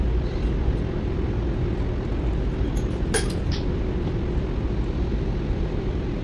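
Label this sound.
hand tools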